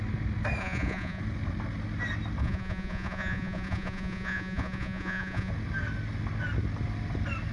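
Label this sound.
aircraft engine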